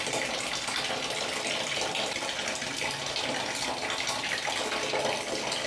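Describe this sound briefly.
Water draining out of an electric geyser (storage water heater) during a flush, pouring in a steady stream from an open pipe fitting.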